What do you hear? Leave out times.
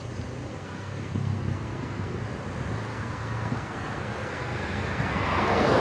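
Steady wind and road noise from a moving bicycle.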